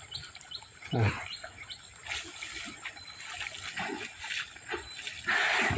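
Water splashing and sloshing as a bull and a man swim side by side through a muddy pond. A short cry slides down in pitch about half a second in, and a louder splash comes near the end.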